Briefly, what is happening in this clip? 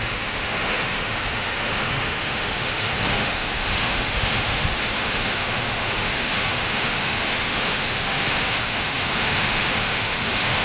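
Water jetting out of a dam's open sluice valve and crashing into the river below.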